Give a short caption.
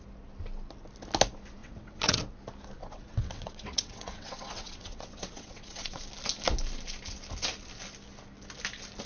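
Foil trading-card pack wrappers crinkling and being torn open, with a few sharper crackles and snaps among the steady rustle.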